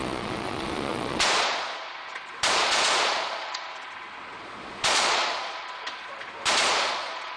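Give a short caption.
Colt AR-15 Sporter .223 rifle with a Slide Fire stock bump-firing: six short strings of rapid shots.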